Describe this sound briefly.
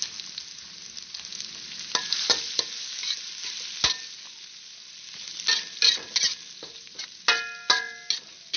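Garlic and dried bird's eye chillies sizzling in hot oil in a metal wok, stirred with a metal spatula. The spatula scrapes and clanks against the wok several times, a few of the clanks ringing briefly.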